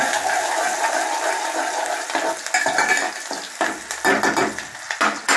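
Chopped onion sizzling in hot oil in an aluminium pot as it is fried for a tempering, stirred with a spoon. Toward the end come several sharp metal clinks of the spoon against the pot.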